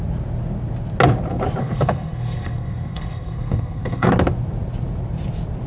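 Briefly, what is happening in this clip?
Scattered small clicks and a few sharp knocks as an RV waste gate valve of hard plastic is handled and worked on by hand, over a steady low hum.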